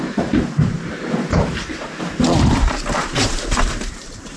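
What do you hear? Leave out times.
Loose rock rubble crunching and clattering in irregular knocks as someone crawls through a low gap over it, with a few short grunts of effort.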